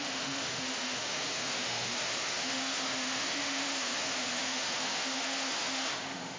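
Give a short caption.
John Deere superstock pulling tractor's turbocharged diesel engine revving to full throttle under load as it pulls the sled.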